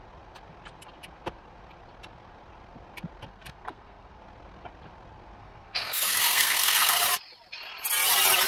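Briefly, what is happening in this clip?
Clinks and knocks of steel parts being handled.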